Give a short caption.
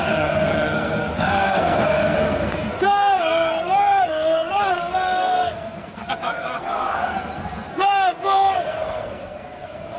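Football crowd in a stadium singing a chant together in unison.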